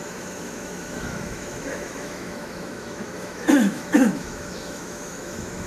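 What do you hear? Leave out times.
Electric hair trimmer buzzing steadily while trimming around the ear.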